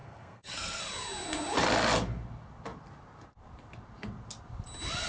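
Cordless drill driving screws into the wooden rail frame, twice: each time the motor whine swings up and down in pitch as it spins up, then gets louder as the screw drives in, about two seconds in and again near the end.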